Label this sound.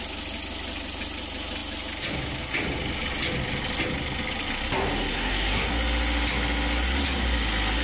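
diesel engine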